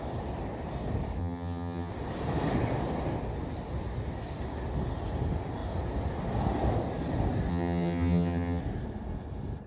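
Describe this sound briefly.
WAP-7 electric locomotive's horn.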